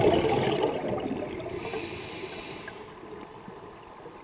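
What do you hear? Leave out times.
Scuba diver breathing through a regulator underwater: a hiss on each inhale.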